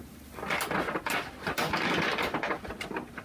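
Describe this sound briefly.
Irregular light clicks and rustling as the Brother Knitleader's feed knob is turned by hand and the rolled pattern sheet feeds into the sheet guides until it catches.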